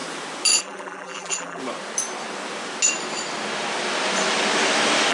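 About five sharp, ringing clinks of metal or glass tableware being handled, the loudest about half a second in and about two and a half seconds in, over a steady hiss that grows louder in the second half.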